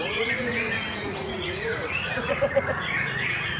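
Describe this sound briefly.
Many caged songbirds, among them a white-rumped shama, singing over one another in a dense, unbroken chorus of chirps, trills and squawks.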